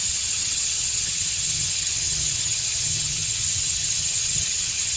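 Compressed air hissing steadily from the air line and regulator fitting as the Ferret's fluid flywheel is pressurized for a leak test of its new seal, over a low rumble.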